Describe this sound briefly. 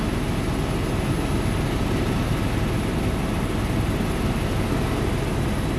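Helicopter engine and rotor noise heard from inside the cabin in flight: a loud, steady drone with a faint steady whine over it.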